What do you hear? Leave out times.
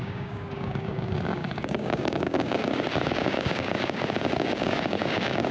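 Aerial fireworks.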